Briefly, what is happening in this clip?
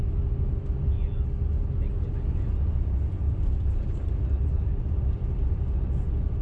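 Steady low rumble of a coach bus's engine and tyres heard from inside the cabin while driving on the highway, with a faint steady whine that shifts pitch a couple of times.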